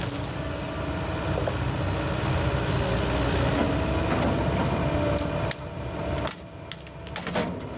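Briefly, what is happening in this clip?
Komatsu PC150LC-6K excavator's four-cylinder diesel engine running steadily under hydraulic load, with a faint steady whine from the hydraulics.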